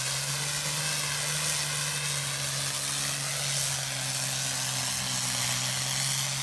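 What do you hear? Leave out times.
Vintage Fordson Major tractor's diesel engine running flat out under heavy load while dragging a tractor-pulling sled.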